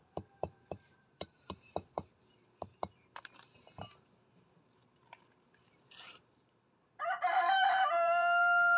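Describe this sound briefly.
Chickens pecking at hard dirt ground, runs of quick sharp taps.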